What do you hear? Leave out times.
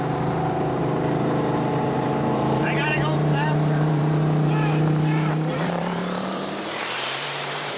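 High-powered sports car engines on a highway run: a steady engine drone climbs in pitch as the cars accelerate hard, with long loud stretches of engine, wind and tyre rush.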